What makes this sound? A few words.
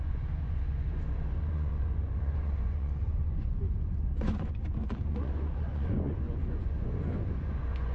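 boat engine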